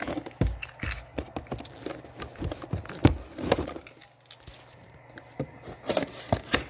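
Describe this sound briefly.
Gauge packaging being opened by hand.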